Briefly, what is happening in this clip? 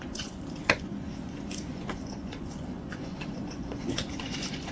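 Close-miked chewing and mouth sounds of a person eating roasted sweet potato: soft wet smacks and small clicks, irregular throughout, over a steady low hum.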